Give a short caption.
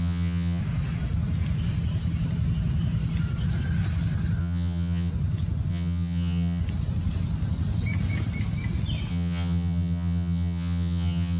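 Outdoor ambience.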